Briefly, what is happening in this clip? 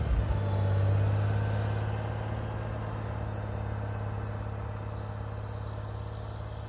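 Farmall 756 tractor's six-cylinder engine running steadily while plowing snow with a rear blade.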